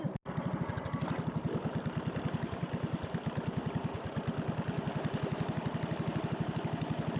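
A small passenger boat's engine chugs with a rapid, even pulse. It breaks off for an instant about half a second in, then runs on steadily.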